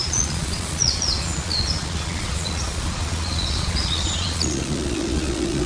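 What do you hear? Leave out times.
Small birds chirping and calling over a steady low outdoor rumble.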